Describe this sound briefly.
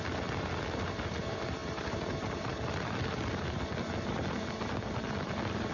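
Mercury FourStroke outboard motor running steadily at planing speed, mixed with a steady rush of wind and water off the hull.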